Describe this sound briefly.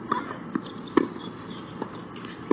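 Outdoor hard tennis court.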